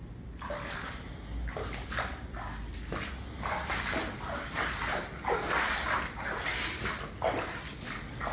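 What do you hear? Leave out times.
Footsteps splashing and sloshing through shallow standing water flooding a sealed kitchen floor.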